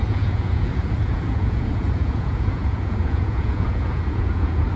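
Steady low rumble of a freight train of hopper cars rolling away down the track.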